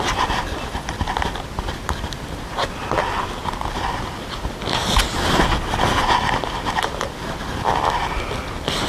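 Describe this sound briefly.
Handlebar tape being wrapped by gloved hands: soft rustling and crinkling with scattered small clicks and taps, a few of them sharper.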